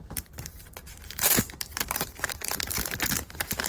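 Clear plastic shrink wrap being torn open from a pack of trading cards: one loud rip about one and a half seconds in, then quick crackling and crinkling of the plastic.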